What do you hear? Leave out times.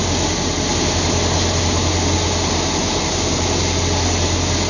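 Mahindra Arjun Novo 605 DI-i diesel tractor running steadily under load, driving a PTO-powered thresher at work. The engine's low hum and the threshing drum's noise make one constant, unchanging din.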